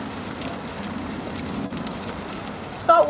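A group of horses walking on a sand arena, a steady rustling noise with faint soft ticks. A brief high call falling in pitch opens it, and a voice says "that way" near the end.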